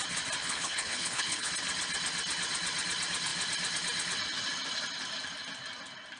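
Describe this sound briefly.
Homemade three-cylinder compressed-air engine with an oval ring and rotor running on about 130 psi air, its exhaust hissing in rapid, even puffs.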